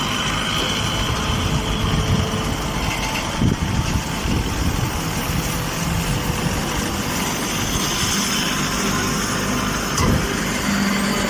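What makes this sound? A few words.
baler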